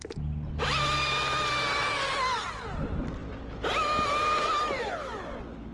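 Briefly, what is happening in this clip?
Husqvarna T540i battery top-handle chainsaw revved in three bursts, each a steady high whine that winds down in pitch as the trigger is let go.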